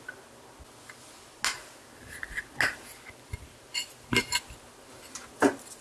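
Clicks and taps of small plastic makeup containers being handled, including an eyeshadow compact's hinged lid snapped open. The two loudest clicks come about one and a half and two and a half seconds in, followed by a string of lighter taps.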